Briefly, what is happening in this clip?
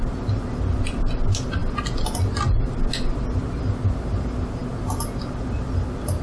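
Scattered, irregular clicks of a computer keyboard and mouse being used, over a faint low steady hum.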